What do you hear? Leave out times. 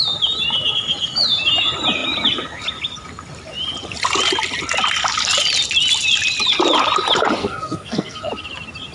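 Small birds chirping in quick twittering bursts, with water splashing and sloshing now and then as a bamboo pole pushes a banana-trunk raft through floodwater.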